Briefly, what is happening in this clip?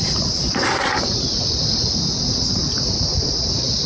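A steady high-pitched drone of insects.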